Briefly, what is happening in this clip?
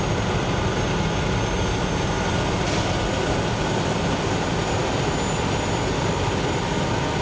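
Steady loud rumbling roar: a heavy engine running, mixed with the noise of a car burning.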